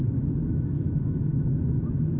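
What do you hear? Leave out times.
Boeing 737-800 cabin noise during the climb after takeoff: the CFM56-7B turbofan engines and airflow give a loud, steady low rumble, with a faint steady whine above it.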